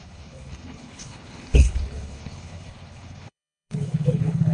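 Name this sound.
motorcycle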